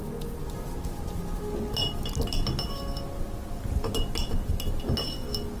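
Watercolour brush being rinsed in a glass water jar, clinking against the glass several times with a short ringing after some strikes, starting about one and a half seconds in.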